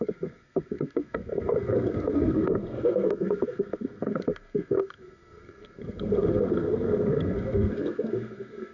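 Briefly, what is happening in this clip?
Scuba regulator exhalations heard underwater.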